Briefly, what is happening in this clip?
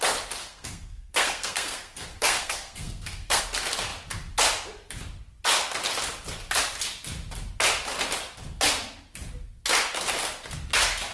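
A group of people clapping and stamping their bare feet on a wooden parquet floor as they dance.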